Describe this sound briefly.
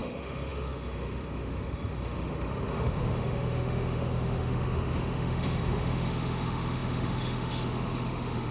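JCB 3DX backhoe loader's diesel engine running while the loader works.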